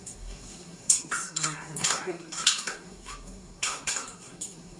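Scattered light clicks and scrapes of plastic yogurt tubs being handled and emptied into a bowl, a dozen or so irregular short ticks.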